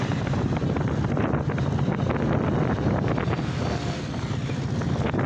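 Wind buffeting the microphone of a moving two-wheeler, with its engine running and road noise underneath.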